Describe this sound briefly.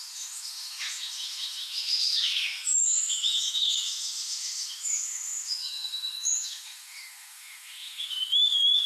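A songbird singing high-pitched phrases of fast trills and chirps.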